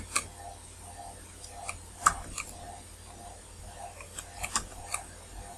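Computer keyboard keys clicking as a command is typed, a few scattered keystrokes at a time, over a faint low hum and a soft blip repeating about twice a second.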